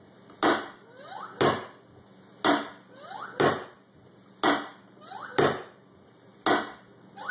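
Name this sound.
air pump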